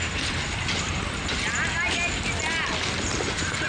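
Footsteps in slippers on a dry dirt path strewn with leaves, an uneven run of light slaps and crunches. Short high-pitched calls come in over them from about one and a half seconds in.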